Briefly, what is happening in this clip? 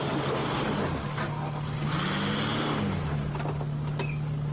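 Jeep engine running with a steady drone.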